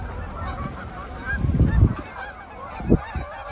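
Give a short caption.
A large flock of Canada geese honking, hundreds of birds calling over one another without a break as the flock lifts off the pond and flies away. Several short, low thumps break through.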